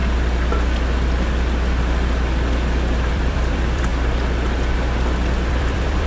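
Steady rain falling, an even hiss with scattered faint drop ticks, over a steady low hum.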